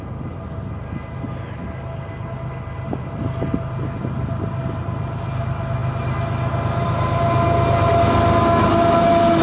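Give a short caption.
BNSF diesel locomotives and a coal train passing close by.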